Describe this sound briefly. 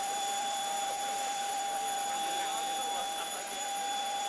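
A jet aircraft engine running, a loud, steady whine with fixed high tones over a rushing noise.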